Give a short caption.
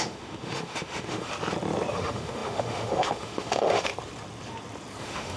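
Knife cutting into a foil sachet, the packet crackling in a few sharp bursts.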